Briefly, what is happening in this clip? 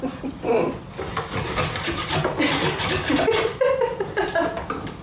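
A screwdriver scraping and prying at a bamboo cutting board in short, scratchy strokes, with soft laughter.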